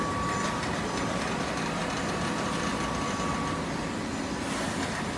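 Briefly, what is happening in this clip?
Fully automatic horizontal hydraulic baler running, a steady machine noise with a constant hum and a whine that comes and goes from its hydraulic power unit.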